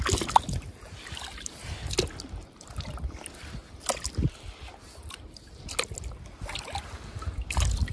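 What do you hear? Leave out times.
Small water sounds on a stand-up paddleboard: lapping and dripping against the board, with scattered sharp clicks and knocks.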